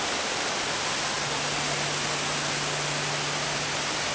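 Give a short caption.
Steady rushing hiss of falling water and mist sprays in a large planted glass dome.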